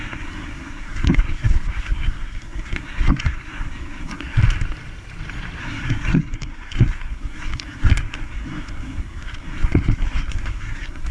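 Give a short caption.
Downhill mountain bike riding on a dry dirt trail: wind buffeting the helmet-mounted camera's microphone as a steady low rumble, broken by frequent sharp knocks and rattles as the bike hits bumps.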